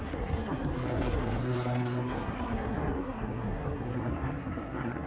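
Volcanic lava fountain erupting: a steady, noisy rumble.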